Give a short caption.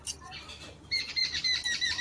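Small knife chopping a green chilli on a little wooden board.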